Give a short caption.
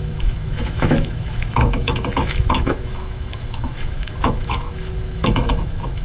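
A wrench tightening steel hydraulic adapter fittings into the ports of a hydraulic cylinder: irregular small metallic clicks and taps as the wrench is set on, turned and repositioned.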